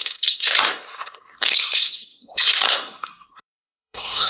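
Crunchy crackling squish sounds, four in a row, as a gel-bead mesh stress ball is squeezed by hand. About four seconds in, a bright chime effect with a rising pitch starts.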